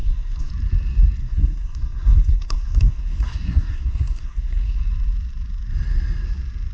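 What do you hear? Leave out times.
Underwater sound of a scuba diver breathing on a regulator.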